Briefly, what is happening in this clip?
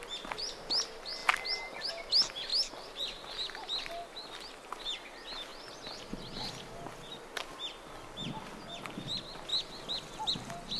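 A bird singing phrases of quick, high notes that each slur downward.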